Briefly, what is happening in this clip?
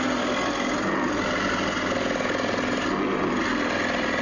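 A few clicks.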